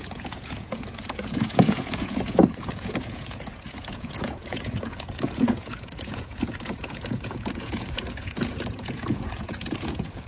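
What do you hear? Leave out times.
Shallow water sloshing and pouring as a man wades and moves a tub through a net fish trap, over a dense, irregular patter of small clicks.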